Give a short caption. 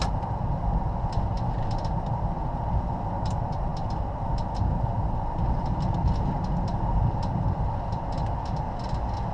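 Steady engine and rolling rumble heard on the flight deck of a Bombardier Global Express slowing on the runway after landing, with scattered sharp clicks and rattles.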